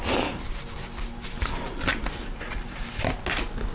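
A deck of oracle cards being shuffled and handled by hand, then laid on a table: soft papery rustles and a few light taps.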